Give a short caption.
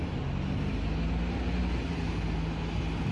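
Diesel engine of an HST's Class 43 power car running, a steady drone with a low hum.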